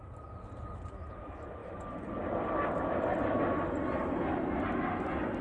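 Boeing 737 MAX 8's CFM LEAP-1B jet engines at take-off thrust during climb-out. The roar swells about two seconds in, with a steady high whine sliding slowly down in pitch.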